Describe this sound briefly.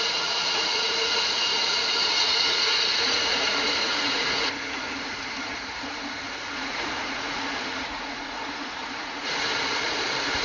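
Aerosol can conveyor line and surrounding factory machinery running steadily: a constant mechanical hum and hiss with several steady whining tones.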